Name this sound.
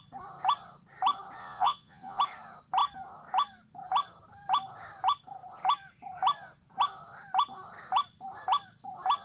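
watercock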